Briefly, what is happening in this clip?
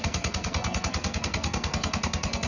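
The boat's open flywheel engine, a stationary diesel, running steadily with a fast, even chugging beat as it drives the boat along.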